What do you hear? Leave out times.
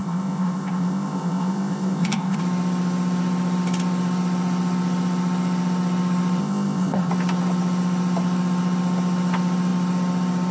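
Cordless die grinder grinding steel around a hole in a scraper apron.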